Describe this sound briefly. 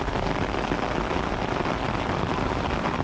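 Heavy rain falling steadily on the street and pavement, a continuous even hiss of rain.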